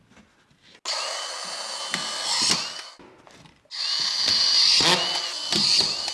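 Makita cordless screw gun driving screws into plasterboard, in two runs: one from about half a second in and a longer one from about three and a half seconds in. Its motor whine rises and drops again and again as each screw is run in.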